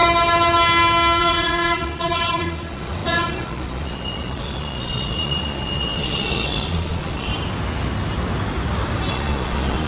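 A loud, steady horn held for nearly four seconds over city traffic noise, then the traffic carries on alone with faint honks in the distance.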